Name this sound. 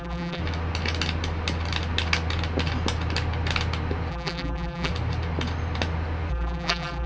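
hand tool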